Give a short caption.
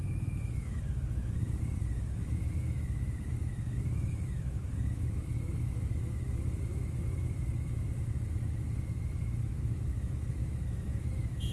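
Harley-Davidson touring motorcycle's V-twin engine running steadily on the move, heard from the rider's seat with wind noise on the microphone.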